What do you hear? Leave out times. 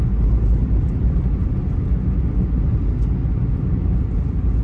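Car engine and road noise heard from inside the cabin while driving.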